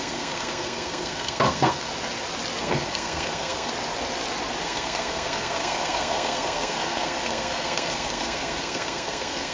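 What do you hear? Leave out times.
Fried rice sizzling in a nonstick frying pan.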